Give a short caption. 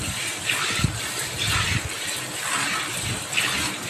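Water buffalo being milked by hand.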